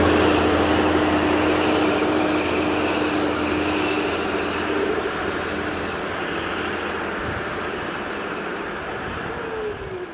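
Steyr 8130 tractor's six-cylinder diesel, fitted with a P-type in-line injection pump, pulling away under power, its steady engine note fading as the tractor drives off.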